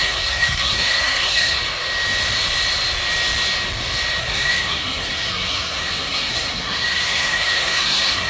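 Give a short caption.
Boeing 757-200's twin Rolls-Royce RB211 turbofans at taxi thrust close by: a steady high fan whine over a broad rumble and hiss.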